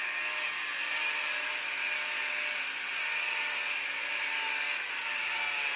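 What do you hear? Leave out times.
A machine running steadily: an unbroken mechanical noise, mostly high-pitched.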